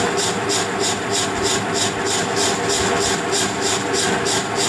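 Spatula faintly scraping and stirring chopped coconut pieces across a metal pan as they are dry-roasted, in many quick, even strokes.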